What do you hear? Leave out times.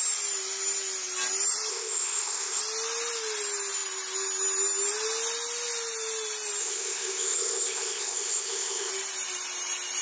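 Dremel rotary tool running at high speed with a sandpaper flap-wheel bit, sanding paint off a motorcycle frame tube. Its steady whine wavers slightly in pitch as the bit is pressed and moved, over a gritty abrasive hiss.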